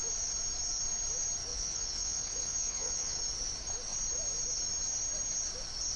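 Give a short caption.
Chorus of crickets chirping: a steady, high, fast-pulsing trill that carries on unbroken, with a few faint, short lower chirps scattered through it.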